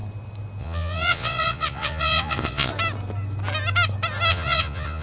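Hand-blown Canada goose calls: quick runs of breaking honks and clucks, a longer run starting about a second in and a shorter one near the end. A sharp click falls between them, over a steady low hum.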